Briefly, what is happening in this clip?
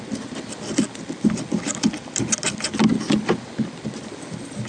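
Knife blade sliding and scraping along a plastic cutting board while skinning a flathead fillet, with irregular soft scrapes and sharp little ticks.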